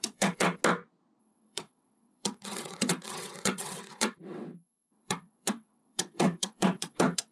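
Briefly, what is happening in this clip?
Small magnet balls clicking as they snap together, in quick bursts of sharp clicks with short pauses between.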